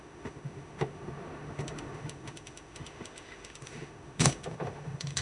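Scattered small metallic clicks and taps of a screwdriver working the click into a notch of the ratchet wheel on an old mechanical alarm clock movement, with one sharper click about four seconds in.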